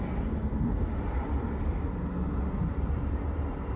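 Steady road noise from an electric truck driving away, mostly its tyres, with low wind rumble on the microphone. There is no engine note from the truck.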